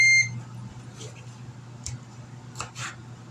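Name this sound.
kitchen grill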